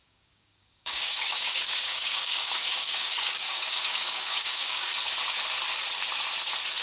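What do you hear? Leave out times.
Food frying in hot oil in a nonstick frying pan.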